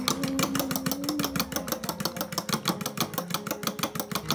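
A fork beating raw eggs in a stainless steel bowl, the fork clicking against the metal in a fast, even rhythm of about nine strokes a second.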